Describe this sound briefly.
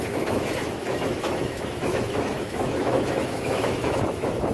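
Steam-hauled passenger train rolling along the track, heard from aboard: a steady rumble of wheels on rails with the clickety-clack of the rail joints.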